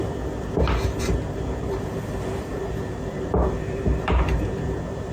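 A drinking glass and a ceramic mug set down on a wooden tray: three light knocks, one about half a second in and two close together past the middle.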